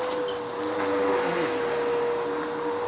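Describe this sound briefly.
Upright bagless vacuum cleaner running on thick shag carpet, pushed back and forth: a steady motor whine with lower tones that dip and rise with each stroke.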